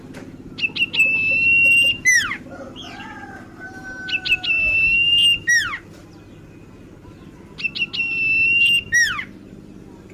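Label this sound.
common iora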